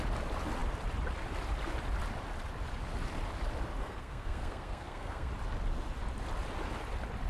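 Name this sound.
lake water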